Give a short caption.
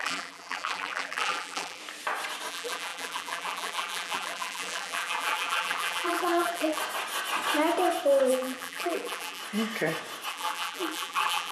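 Crayola wax crayon scribbling on paper over a wooden tabletop.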